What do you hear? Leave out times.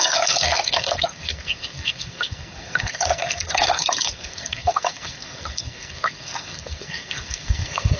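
Hands washing feet in a plastic basin of water.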